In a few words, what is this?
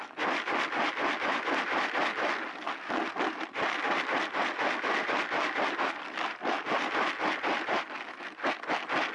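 pellets in bucket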